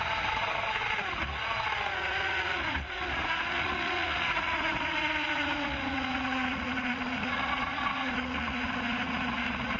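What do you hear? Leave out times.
Middleweight superbike engine heard from onboard at racing speed over a steady rushing noise.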